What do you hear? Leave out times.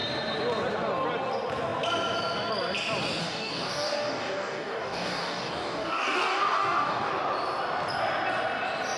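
Basketball bouncing on a hardwood gym floor during play, with players' voices echoing in the large hall.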